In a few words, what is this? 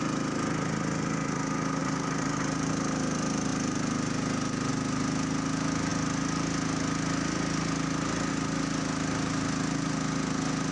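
boat engine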